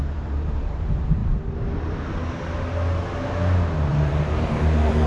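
A motor vehicle's engine running close by, with road noise, getting louder over the last few seconds.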